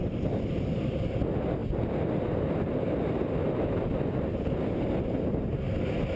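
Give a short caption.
Loud, steady wind rumble buffeting the microphone of a rider sliding fast down a snowy slope, with the scrape of sliding over the snow underneath.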